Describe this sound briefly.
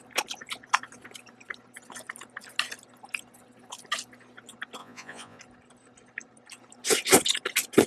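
Close-miked chewing of noodles and chicken: a run of wet mouth smacks and clicks.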